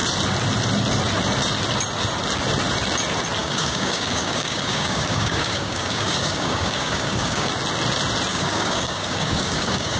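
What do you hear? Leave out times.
Intense rainfall pouring steadily, an even, unbroken hiss.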